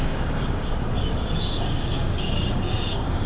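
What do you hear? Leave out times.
Busy city street traffic ambience: a steady rumble of vehicles.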